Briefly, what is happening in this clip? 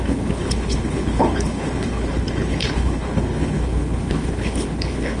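Close-up sounds of a person biting into and chewing a cheeseburger: wet smacks and scattered sharp clicks, over a steady low hum.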